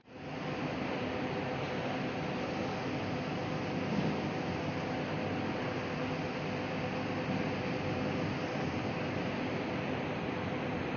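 Scania coach's diesel engine running steadily as the bus moves slowly, a continuous engine noise with a low steady hum. The sound drops out briefly under half a second in, at a cut.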